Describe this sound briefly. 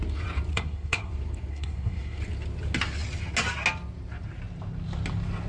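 Metal ladles scraping, clinking and stirring in a large aluminium cooking pot of chicken broth as pieces of chicken are lifted out, in irregular clusters of sharp knocks over a steady low rumble.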